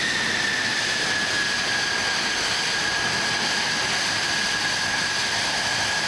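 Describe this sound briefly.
The Pratt & Whitney F135 turbofan of an F-35A Lightning II running as the jet taxis, a loud steady turbine whine over a rush of exhaust.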